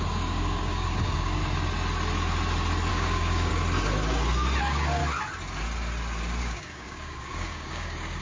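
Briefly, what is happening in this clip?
Side-loading garbage truck's diesel engine idling steadily while its automated lifting arm raises and tips a wheelie bin into the hopper.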